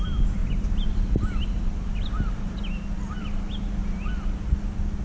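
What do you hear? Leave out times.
Wind rumbling on the microphone, with a small bird calling repeatedly through it.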